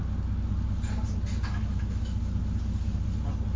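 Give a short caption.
Mercedes-Benz Citaro city bus engine running under way, a steady low drone heard inside the passenger cabin.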